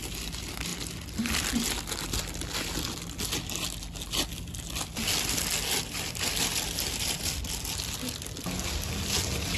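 Disposable plastic gloves crinkling and rustling as hands shape chocolate cookie dough.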